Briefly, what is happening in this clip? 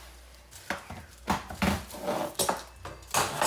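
Kitchen clatter.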